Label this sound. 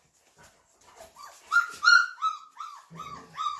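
puppy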